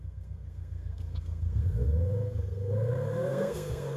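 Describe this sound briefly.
The turbocharged flat-four of a first-generation Subaru Impreza WRX STI is revved hard again and again while standing still, the revs climbing and dropping back in quick blips with sharp cracks from the exhaust.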